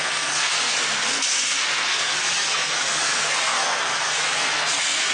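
Ambient noise of an ice hockey game in an indoor rink: a steady hiss-like din with a constant low hum under it.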